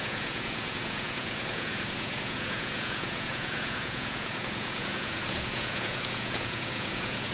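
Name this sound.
handling noise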